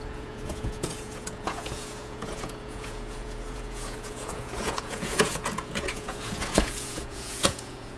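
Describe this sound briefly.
Handling of large photo prints and cardboard box packaging.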